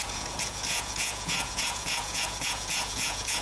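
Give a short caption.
Pastel pencil scratching across Pastelmat paper in rapid, regular short strokes, hatching a fur base layer.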